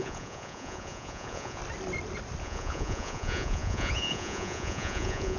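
Water rushing along the hull of a small racing keelboat under sail, with wind buffeting the microphone: a steady noisy rush with a stronger low gust a little past the middle.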